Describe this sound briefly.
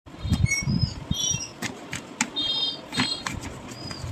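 A cloth wiping a table fan's guard and base, giving soft low thumps and rubbing, while a bird repeats a short high chirp several times.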